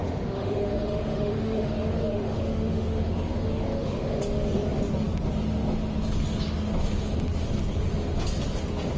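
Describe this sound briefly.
Scania K230UB bus on the move, heard from inside the cabin: a steady engine drone with the loud whine of its ZF automatic gearbox.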